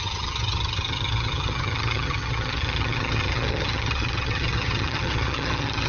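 Farm tractor's diesel engine running steadily as it pulls a tined cultivator through the field, a low even hum that grows gradually louder.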